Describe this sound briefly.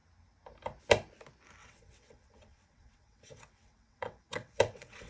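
A small electric drill motor runs in two short steady bursts.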